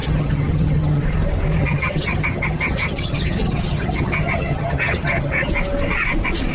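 A bird calls in quick runs of short repeated notes, twice, over faint ticks of a small knife cutting small vegetable pieces held in the hand.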